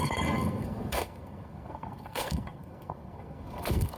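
A small hatchet chopping down on a plastic VHS cassette: four sharp blows roughly a second and a half apart. The first blow is followed by a brief clatter.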